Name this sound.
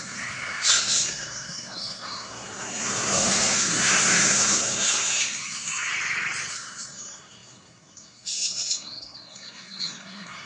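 bird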